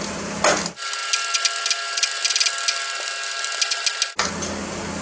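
Socket ratchet clicking rapidly as the starter's mounting bolts are run in: one click, then from about a second in a fast run of clicks that stops just past four seconds.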